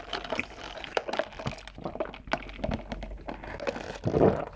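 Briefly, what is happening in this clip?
Close-miked chewing: wet, sticky mouth sounds with many small clicks and smacks, a few of them louder.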